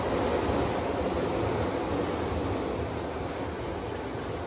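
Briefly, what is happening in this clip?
Electric commuter trains running through an underground station.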